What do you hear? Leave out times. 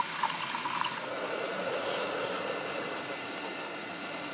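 Single-serve coffee maker brewing: the pump hums steadily while a stream of coffee pours and splashes into a ceramic mug.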